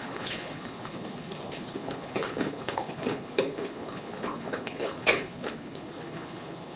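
A soft-crusted piece of sweet pumpkin gugelhupf (kouglof) bread being torn apart by hand: an irregular run of small crackles and soft tearing sounds, with the sharpest crackle about four and a half seconds in.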